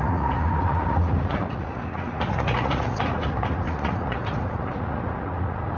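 Cargo van driving, heard from inside the cab: a steady low road and engine rumble, with short rattling clicks in the middle and a thin steady tone that stops about a second in.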